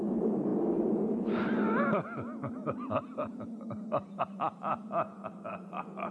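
A low rumble and hum for about two seconds, then a character laughing in a quick run of short 'ha' pulses, about four a second, that stops near the end.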